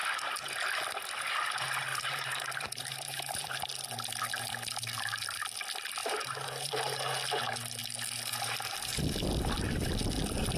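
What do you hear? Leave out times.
Muffled water noise from a camera held underwater.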